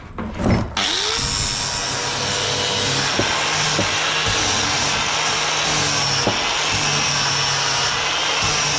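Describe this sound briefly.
Electric angle grinder grinding metal.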